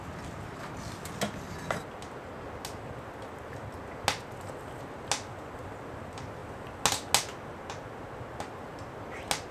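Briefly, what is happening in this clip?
Wood fire crackling in a small tent stove.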